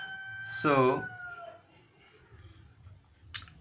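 A drawn-out steady tone with overtones in the background, falling slightly in pitch and ending about two seconds in, then a single sharp click near the end.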